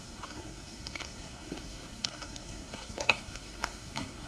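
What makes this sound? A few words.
tableware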